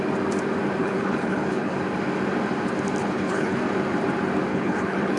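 Svitzer harbour tug's diesel engines running as it passes close by, a steady drone with a low hum.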